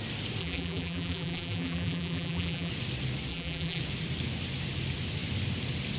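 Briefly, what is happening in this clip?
Steady outdoor background hiss with a faint low hum underneath.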